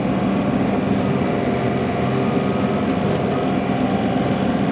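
John Deere 2038R compact tractor's three-cylinder diesel running steadily at working speed while driving the loader-mounted hydraulic rotary mower as it cuts grass, a constant even drone.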